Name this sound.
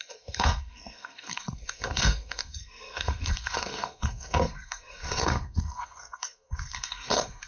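slime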